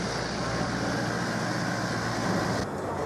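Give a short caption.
Old yellow Lisbon Remodelado tram rolling past close by on its rails, with its wheel and running noise swelling as it nears.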